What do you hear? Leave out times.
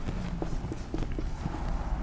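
Marker pen writing on a whiteboard: scattered light taps and short scratching strokes, over a steady low room hum.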